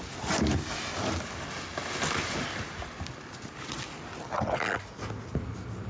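Handling noise from a phone being moved about: a few sharp knocks and bumps, the loudest cluster about four and a half seconds in, over low rubbing and rustling.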